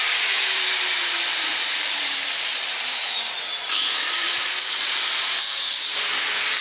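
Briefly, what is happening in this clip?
Handheld electric power tool working on sheet metal: a steady, loud grinding hiss.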